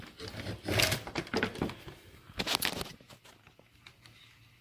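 Plastic radiator shutter assembly being handled on a bench: a few short knocks and scraping rubs, the loudest about a second in and again near three seconds.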